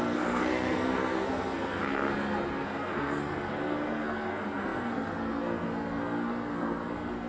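A Class 150 Sprinter diesel multiple unit's underfloor diesel engines running under power as the train pulls away, with rail and wheel noise, slowly fading as it draws off.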